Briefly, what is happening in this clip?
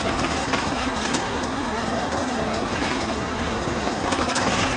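Camping-car cab while driving: steady engine hum and road noise, with a few light knocks and rattles.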